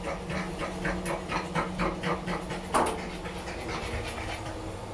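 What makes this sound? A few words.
dog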